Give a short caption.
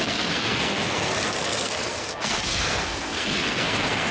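Dynamite pre-blast charges going off in a high-rise's reinforced concrete core walls.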